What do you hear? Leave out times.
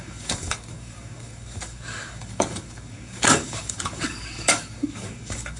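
A rubber party balloon bumping against a dog's muzzle as the dog bats and snaps at it: irregular soft knocks.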